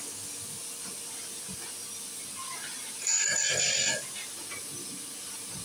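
Electric chainsaw-chain sharpener's grinding wheel spinning with a steady hiss. About three seconds in, the wheel is brought down on a chain tooth and grinds it in one loud, high-pitched burst lasting about a second.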